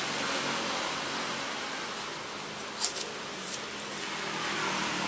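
Roadside traffic noise, with a motor vehicle engine hum that swells toward the end, and one sharp click about three seconds in.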